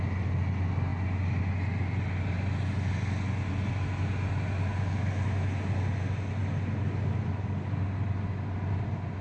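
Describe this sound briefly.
Car driving at road speed heard from inside the cabin.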